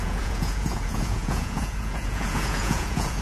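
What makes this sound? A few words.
diesel locomotive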